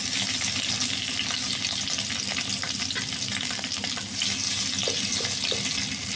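Bay leaves sizzling and crackling in hot oil in a kadai. A steel spatula stirs them near the end, with a few light clicks against the pan.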